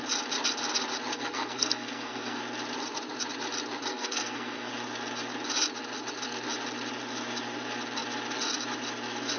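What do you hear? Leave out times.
Drill press switching on and running with a steady motor hum while its bit bores a hole through a quarter-inch oak wheel, the cutting heard as a rough, rasping scrape that comes and goes.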